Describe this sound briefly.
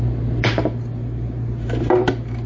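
Kitchen items being picked up and set down on a hard countertop: scattered knocks and clinks, about eight in all.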